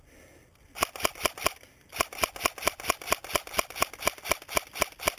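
Suppressed Umarex S&T UMP .45 airsoft electric gun firing close by. About a second in there is a quick run of four shots, a brief pause, then a steady string at about five shots a second. Each shot is a sharp, snappy crack.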